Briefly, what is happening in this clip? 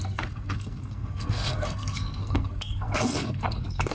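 Close-miked slurping and chewing of saucy spicy noodles: wet sucking bursts and many small moist mouth clicks, one after another.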